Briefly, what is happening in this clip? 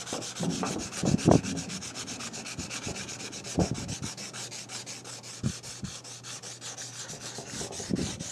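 Sandpaper rubbed by hand over a rusty sheet-steel panel from a computer case, a steady gritty hiss of repeated strokes as the rust and corrosion are sanded off.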